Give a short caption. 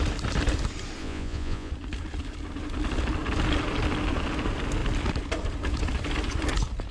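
Mountain bike rolling fast down a hard-packed dirt trail, heard from a camera on the rider. Wind buffets the microphone with a steady low rumble under the tyre noise, and frequent short knocks and rattles come as the bike goes over bumps.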